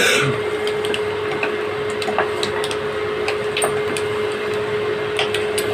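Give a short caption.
A spoon stirring chickpeas in a pressure cooker, with a few light clicks of the spoon against the metal pot, over a steady hum.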